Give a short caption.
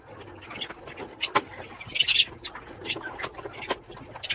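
Caged budgerigars and other small cage birds chirping in short, scattered calls.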